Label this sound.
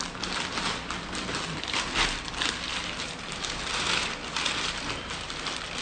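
plastic wrap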